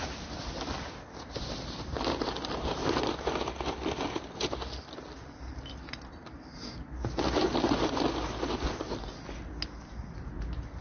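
Plastic bag crinkling and rustling as lumps of charcoal are shaken out of it onto a soil bed, in three stretches with a few light clicks among them.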